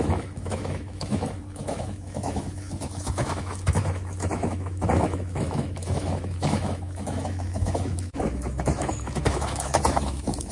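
Hoofbeats of a ridden horse cantering on loose sandy dirt, a steady run of thuds.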